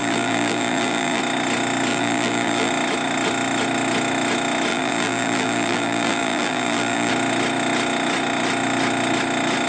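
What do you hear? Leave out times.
Metal lathe running with a boring bar taking a taper cut across a spinning 16-inch-diameter wooden block: a steady cutting hiss over the lathe's motor and gear whine, with a faint slow regular pulse underneath.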